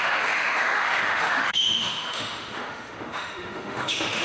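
Table-tennis doubles: a short burst of clapping after a point, then the ball clicking off bats and table in the next rally.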